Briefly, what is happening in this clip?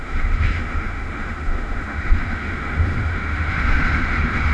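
Wind rushing over an action camera's microphone during a fast downhill run on snow, with the steady scrape of edges on packed snow.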